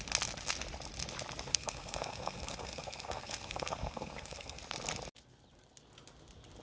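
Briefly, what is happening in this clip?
Chicken pieces boiling hard in broth in a metal wok over a charcoal fire, with dense, crackly bubbling.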